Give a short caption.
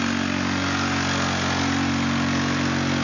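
ATV engine running at steady high revs under load, dragging a weight sled in a pull.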